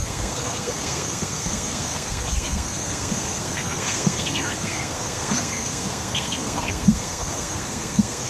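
Steady high-pitched insect chorus in the bush, with scattered short bird chirps over it. Near the end come a couple of brief, faint low knocks.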